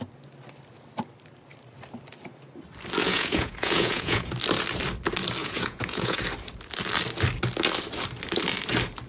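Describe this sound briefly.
Hands kneading and pressing a glossy slime, making sticky clicks and pops as trapped air bursts.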